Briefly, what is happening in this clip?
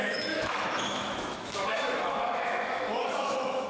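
Indoor basketball game: the ball bouncing on the sports-hall floor, with players' shouts and talk and short high shoe squeaks, all echoing in the large hall.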